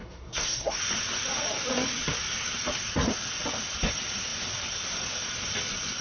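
Kitchen tap running steadily into a steel sink as a plastic colander and bowl are rinsed under it, starting about half a second in, with a couple of light knocks of the plastic.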